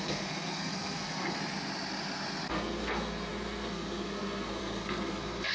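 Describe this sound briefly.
JCB 3DX backhoe loader's diesel engine running steadily while its backhoe bucket digs.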